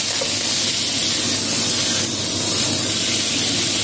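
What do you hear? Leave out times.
A whole fish frying with ginger slices in hot oil in a wok: a steady sizzle and hiss as it is shifted and turned with a spatula.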